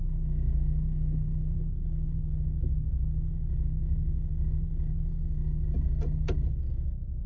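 Car idling at a standstill, heard from inside the cabin: a steady low hum that drops away about six and a half seconds in, with a couple of brief sharp sounds just before it fades.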